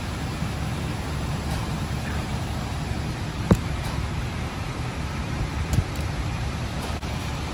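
Handling noise of a phone camera and tripod being repositioned, with one sharp click about three and a half seconds in, over a steady low background hum.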